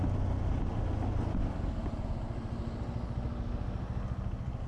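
KTM 390 Adventure's single-cylinder engine running as the motorcycle is ridden, with road and wind noise, gradually getting quieter. A brief knock about one and a half seconds in.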